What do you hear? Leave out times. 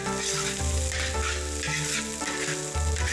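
Fried rice being stir-fried in a large wok: hot oil sizzling while a metal ladle scrapes and turns the rice and chopped chilli and green onion.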